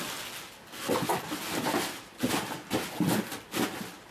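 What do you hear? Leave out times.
Cardboard packaging inserts and plastic wrapping being packed back into a cardboard box: rustling and scraping.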